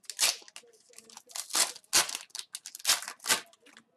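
Foil wrapper of an Upper Deck Series 1 retail hockey card pack being torn and peeled open, in about five short tearing and crinkling bursts.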